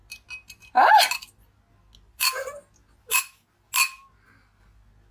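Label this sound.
spoon on glass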